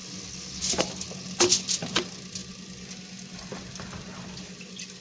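Raw potato slices going into a pan of hot oil and cumin, with a few sharp knocks between a half and two seconds in as they land, over a faint sizzle.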